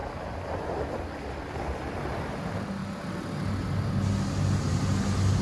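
Motor scooter engine running while riding, with wind rushing over the microphone; a steady low engine hum comes up about halfway through and grows louder.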